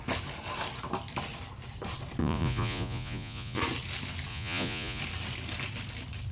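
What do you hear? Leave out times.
Unboxing noise: a cardboard box is opened and a speaker is drawn out of its plastic bag, with paper and plastic crinkling and rustling between scattered taps and clicks.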